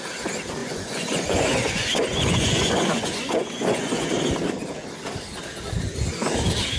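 Radio-controlled monster trucks racing down a dirt lane: a high whine from their motors, with irregular knocks and scrabbling from the tyres bouncing over the dirt.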